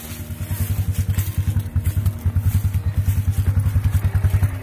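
ATV engine idling: an even, low putter of about a dozen pulses a second, growing louder about a second in as it comes close.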